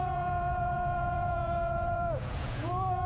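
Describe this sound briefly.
Outboard motor of a small passenger boat running at a steady speed, with rushing water and wind noise.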